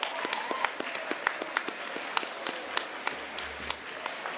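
Audience applauding, the separate hand claps plainly distinct rather than a dense roar.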